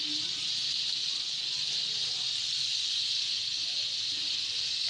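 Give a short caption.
Ground pork sizzling in hot oil in a nonstick wok as it is stir-fried with a wooden spatula.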